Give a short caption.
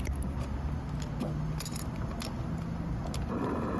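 Gas pump nozzle clicking a few times as it is handled.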